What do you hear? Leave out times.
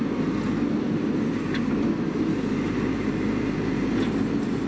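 JCB 3DX backhoe loader's diesel engine running steadily while the backhoe arm digs soil, with a few short clicks.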